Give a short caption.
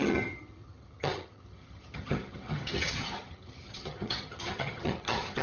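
Irregular kitchen handling noises: knocks, clatter and clinks of things being picked up and set down.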